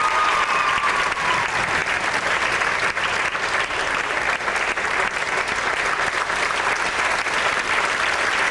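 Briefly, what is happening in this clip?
Theatre audience applauding at an opera curtain call: dense, steady clapping from a large crowd.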